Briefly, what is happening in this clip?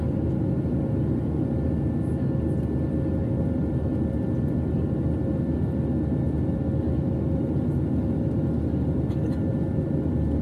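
Steady cabin roar of a Boeing 737-700 in flight, heard inside the cabin over the wing: engine and airflow noise with a constant hum running through it.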